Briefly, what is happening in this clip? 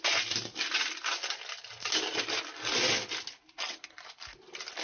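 Small plastic bags of beads crinkling and tearing as they are handled and opened, a near-constant rustle with frequent sharp, louder crackles.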